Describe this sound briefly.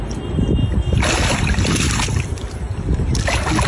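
Wind rumbling on the microphone, with several louder rushes of noise.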